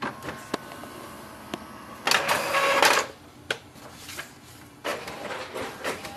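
Epson all-in-one inkjet printer starting a colour copy: a short beep, then its motors whirring and clicking as it scans and feeds paper, loudest about two seconds in, with the print head running near the end.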